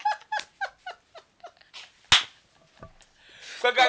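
Hearty high-pitched laughter: a rapid run of short 'ha' bursts that fades away over about two seconds. One sharp smack follows about halfway through.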